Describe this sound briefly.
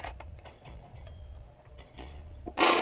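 Handheld cordless power tool run against bolts at the front of an engine, in two bursts.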